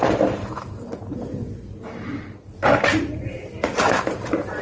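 Potting mix of compost, cocopeat and soil being scooped out of a plastic tub and tipped into a plastic pot, giving scraping, rustling scoops: one as it begins and two more about three and four seconds in.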